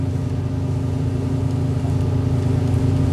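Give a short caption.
Steady low mechanical hum with a few fixed tones, growing slowly louder.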